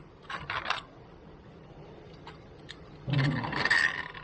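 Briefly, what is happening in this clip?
Hand deburring tool scraping corroded rust out of a steel wheel-bearing seat in the hub carrier, in short strokes.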